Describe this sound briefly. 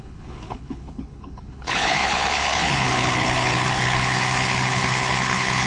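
A few handling knocks.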